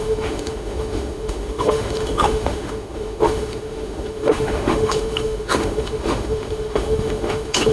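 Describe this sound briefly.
Close-miked chewing and mouth sounds of a person eating rice with fish and petai beans by hand.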